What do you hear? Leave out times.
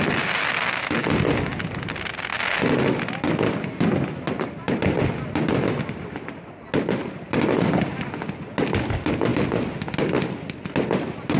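Aerial fireworks display: an irregular run of sharp bangs from shells bursting overhead, with a crackling, hissing wash that swells and fades between them.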